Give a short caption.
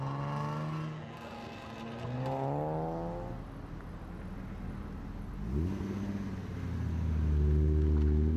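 Engines of modified BMW E36s revving and accelerating away, one car after another, the pitch climbing in repeated sweeps and dropping back at gear changes.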